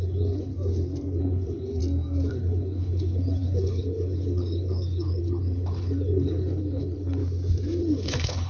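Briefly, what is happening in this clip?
Pigeons cooing over and over, call after call.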